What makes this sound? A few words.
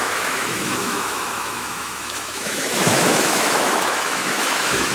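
rushing noise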